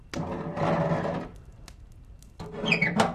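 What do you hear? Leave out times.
Knocks, scrapes and clatters of cookware and wood.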